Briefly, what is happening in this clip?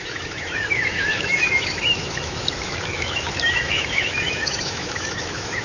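Birdsong over a steady outdoor background hiss.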